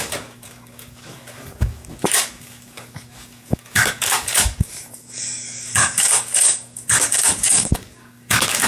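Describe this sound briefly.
Many sharp clicks and clacks in irregular clusters, over a faint steady hum.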